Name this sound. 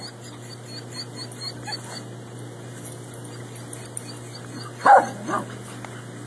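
dog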